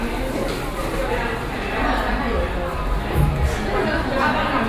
walking in the Creative Park, Binaural recordings, Sony PCM D50 + Soundman OKM II
Taipei City, Taiwan